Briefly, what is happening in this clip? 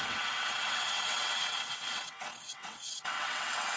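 Drill press boring holes through a 5160 spring-steel knife tang with a 3/16-inch bit.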